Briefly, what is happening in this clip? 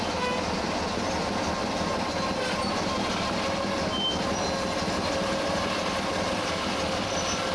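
Diesel-hydraulic shunting locomotive LDH 80-0532-4 running steadily.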